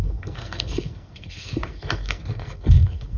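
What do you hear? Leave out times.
Origami paper rustling and crinkling as the flaps of a folded paper menko are tucked in and pressed flat, with a few soft thumps of the hands on the table.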